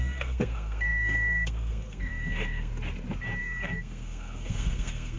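A car's dashboard warning chime beeps four times, evenly spaced about a second apart, and then stops. Under it the car's engine runs with a low, steady hum.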